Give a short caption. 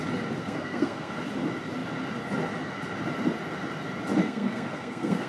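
Electric commuter train on the Utsunomiya Line running along the track: a steady rumble of wheels on rail with a faint steady whine.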